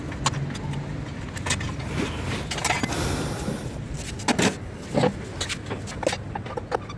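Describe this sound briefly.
Scattered metal clinks and clanks of a spanner working the nuts and bolts of a steel air-conditioner outdoor-unit wall bracket as it is unbolted.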